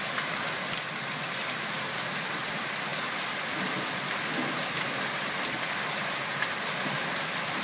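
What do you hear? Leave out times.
Hailstorm with heavy rain pelting the street, roofs and trees: a dense, steady hiss of falling hail and rain.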